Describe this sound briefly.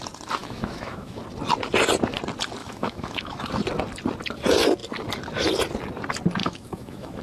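Close-up eating sounds of someone biting and chewing red-braised lamb ribs: irregular wet crunches and mouth clicks.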